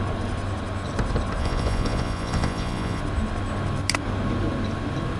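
A single sharp computer mouse click about three and a half seconds in, over a faint steady hum with a thin high tone in it.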